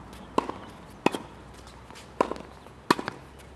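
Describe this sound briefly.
Tennis rally on a hard court.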